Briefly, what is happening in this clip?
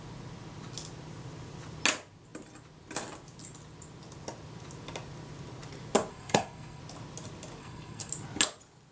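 Small metal parts clicking and tapping as the rangefinder unit and its screws are fitted onto a Kodak Retina IIIc camera body: a few sharp clicks at irregular intervals over a steady low hum.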